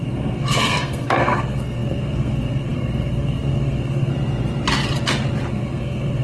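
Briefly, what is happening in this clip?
A metal spoon and a stainless steel rice bowl knocking and clinking against a heavy black soup pot as rice is tipped in and stirred through the soup.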